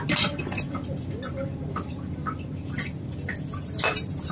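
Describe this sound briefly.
Miniature stainless-steel toy pots, plates and lids clinking against each other and being set down on a wooden table.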